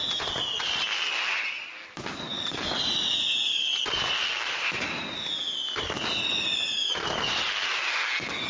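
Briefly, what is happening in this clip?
Aerial fireworks display.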